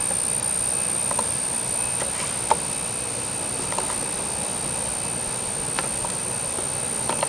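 A steady, unbroken high-pitched insect trill over a faint hiss, with a few soft clicks scattered through, the sharpest near the end.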